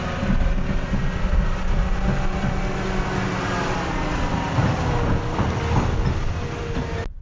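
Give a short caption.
New Holland T7 tractor's diesel engine running as it tows a Bailey grain trailer past.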